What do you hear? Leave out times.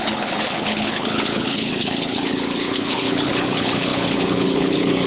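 Mighty Mac wood chipper's 7 hp Briggs & Stratton single-cylinder engine running hard under load, its note and loudness rising and falling several times as it works. It is running strongly on a freshly rebuilt carburetor.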